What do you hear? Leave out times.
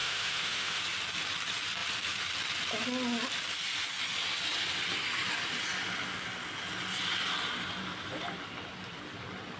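Stir-fry of minced pork, tomato, onion and egg sizzling in a hot steel wok.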